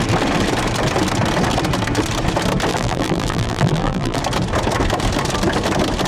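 Hail hitting a moving car's roof and windscreen, heard from inside the cabin: a dense, continuous clatter of many small impacts over a steady rushing noise.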